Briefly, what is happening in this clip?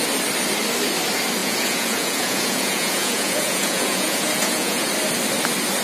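Steady, even droning rush of a Bugis pitu-pitu kite's sendaren, the bow-string hummer that makes the kite sing, sounding from high overhead.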